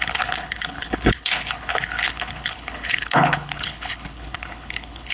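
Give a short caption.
Apple EarPods' hard clear plastic case and inner plastic cord holder being pried open and handled: irregular clicks, snaps and crinkles of plastic, coming in clusters.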